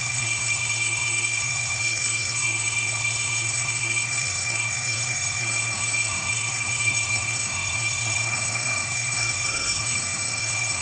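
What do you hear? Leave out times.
Small brushless outrunner motor spinning steadily on a Turnigy Multistar 30A ESC with SimonK firmware: a constant electric whine over a low hum, with no change in speed.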